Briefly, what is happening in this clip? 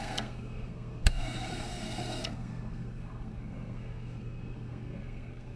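Self-serve Cornelius soda fountain pouring a carbonated drink into a glass in three short spurts, the later ones each starting with a sharp click of the dispensing valve. A steady low hum runs underneath.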